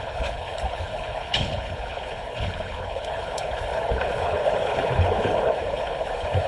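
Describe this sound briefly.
Swimming-pool water heard underwater: muffled churning and bubbling as swimmers move and push off.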